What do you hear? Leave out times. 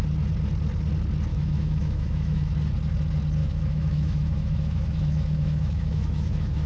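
Big-block V8 drag car engine idling steadily.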